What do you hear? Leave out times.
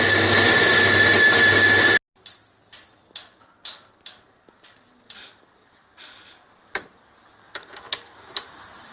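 Homemade metal lathe running with a metal ring spinning in its chuck while a boring tool cuts the inside of the ring.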